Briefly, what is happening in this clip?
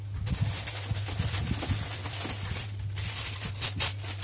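Oil sizzling and crackling in a frying pan under an egg-and-vegetable patty and slices of bread.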